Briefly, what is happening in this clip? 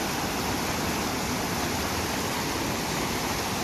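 A shallow mountain river rushing over rocks and through rapids, a steady water rush.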